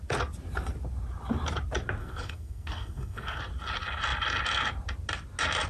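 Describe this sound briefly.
Small metal wing nuts being twisted off the threaded bolts of a flower press by hand: faint scraping of metal threads and fingers on the board.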